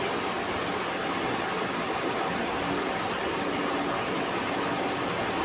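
Steady, even background hiss of room noise with a faint low hum, no speech.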